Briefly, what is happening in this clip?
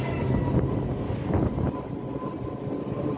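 A vehicle's motor running steadily on the move, with a low hum and a thin whine that climbs slowly in pitch.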